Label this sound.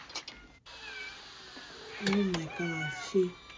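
cat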